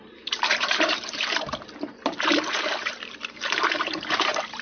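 Water splashing and sloshing in a bucket as a hand swishes a small toy car through it to wash it, in three bouts.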